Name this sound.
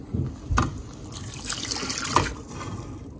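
liquid pouring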